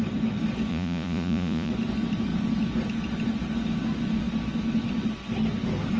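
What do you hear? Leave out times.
Railcore II 300ZL CoreXY 3D printer running fast.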